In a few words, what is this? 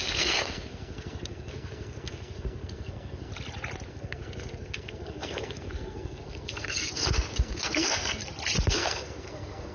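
water splashing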